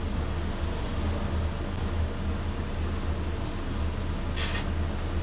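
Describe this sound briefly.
Vertical kebab rotisserie grill running with a steady low mechanical hum.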